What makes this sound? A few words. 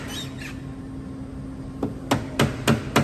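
mallet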